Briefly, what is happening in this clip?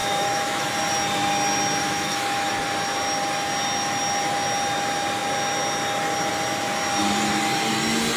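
Stick vacuum cleaner running steadily over a rug, a steady high whine over the rush of the suction.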